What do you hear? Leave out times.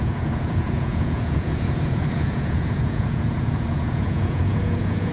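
Heavy diesel engine of a recovery crane truck running steadily at a constant pitch.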